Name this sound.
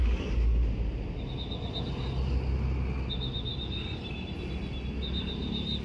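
road traffic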